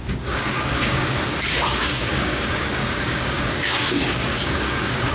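Water running from a tap into a sink, faint, starting about half a second in and stopping near the end, with the flow getting briefly louder twice.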